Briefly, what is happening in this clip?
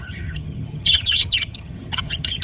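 A flock of budgerigars chirping and chattering in quick bursts.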